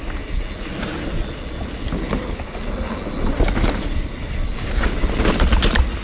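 Canyon Spectral mountain bike descending a dirt singletrack at speed: a steady rumble of wind on the microphone and tyres rolling over packed dirt, with the chain and frame rattling over bumps. The knocks and rattles come thicker and louder about three and a half to five and a half seconds in.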